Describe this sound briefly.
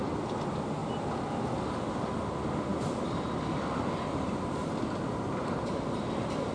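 Changsha Maglev Express train running along its elevated guideway, heard from far off as a steady rushing noise with a faint high whine.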